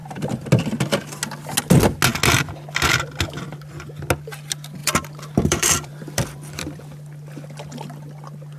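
Handling noises in an aluminum fishing boat as a just-caught crappie is dealt with: irregular knocks, clicks and thumps, some ringing briefly, for about seven seconds before settling. A steady low hum runs underneath.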